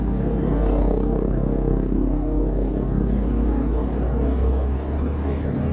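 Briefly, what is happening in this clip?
A nearby motor vehicle engine running steadily with a deep drone.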